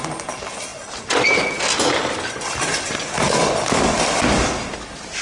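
A goalball, a rubber ball with bells inside, thrown and bouncing and rolling across a hard sports-hall floor. Several sharp thuds come from its bounces and from players dropping onto the floor to block it.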